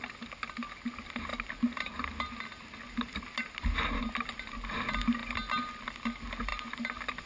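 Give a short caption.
Irregular small clicks and knocks with a few low thumps, picked up through the housing of an action camera mounted on a mountain bike while the bike is handled.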